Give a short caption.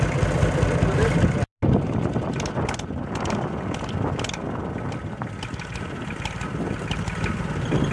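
Tractor engine running steadily.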